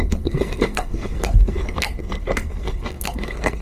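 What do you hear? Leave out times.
Close-miked chewing and biting of Domino's pizza: irregular crunchy bites and wet mouth clicks.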